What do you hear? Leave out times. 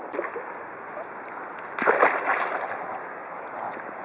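Water splashing and sloshing as a Yorkshire terrier paddles through shallow water.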